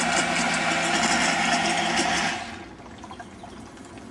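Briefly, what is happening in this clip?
Electric waste-water pump of a decontamination tent running: a steady motor hum under a loud rush of water.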